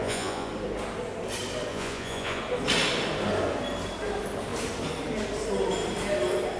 Buckfast Abbey, Buckfastleigh, UK - Buckfast Abbey canteen
This recording was made in the Abbey canteen which has a high ceiling and no soft furnishings. It was about a third full. Recorded on a Zoom H5.